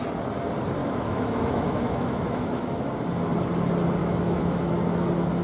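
Diesel engine of a MAN concrete mixer truck running as the truck drives slowly, with a steady low hum joining a little past halfway.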